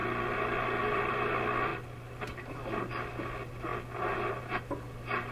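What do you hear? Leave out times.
Sylvania five-tube AM clock radio playing a received signal through its small speaker, the sound thin and band-limited, over a steady low hum.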